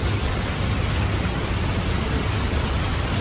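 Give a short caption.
Steady rain falling, an even hiss.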